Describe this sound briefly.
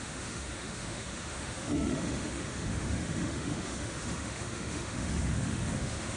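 Strong storm wind and heavy rain heard from indoors through a window glass: a steady rush of noise with deep gusts that swell and fade several times.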